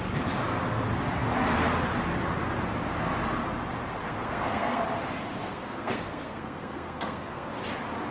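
Jeep Wrangler rock crawler on large off-road tyres being pushed by hand across a concrete floor with its engine off: steady rolling noise from the tyres and chassis, with two short sharp knocks near the end.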